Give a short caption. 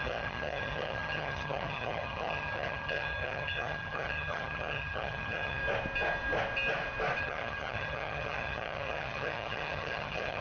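Iowa Interstate 6988, a Chinese-built QJ 2-10-2 steam locomotive, working a loaded freight train with an even, quick rhythm of exhaust chuffs.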